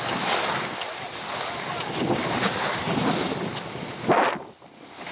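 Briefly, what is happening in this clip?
Skis sliding and scraping over groomed snow on a downhill run, with wind buffeting the microphone. The noise rises and falls.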